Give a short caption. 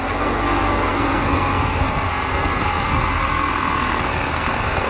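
Beta enduro dirt bike engine running as it is ridden along a gravel dirt road, its note rising and falling with the throttle, with a steady rush of wind and tyre noise over it.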